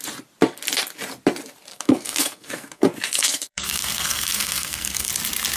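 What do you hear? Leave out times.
Slime being handled for its sound.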